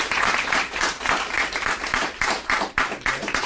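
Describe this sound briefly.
Audience applauding.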